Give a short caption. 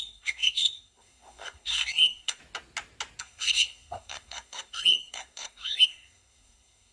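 Javan myna singing a long, rapid run of chattering notes, clicks and short whistled glides.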